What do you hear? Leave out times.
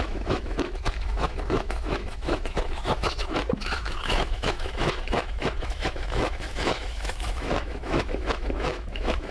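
Close-miked biting and chewing of powdery refrozen ice: a dense, irregular run of crisp crunches and squeaky crackles as the blocks break between the teeth.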